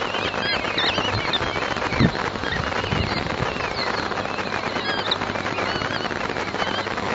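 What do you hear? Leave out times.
Common kestrel chicks calling at the nest during a feeding: many short, high chirping calls that overlap throughout, over a steady hiss.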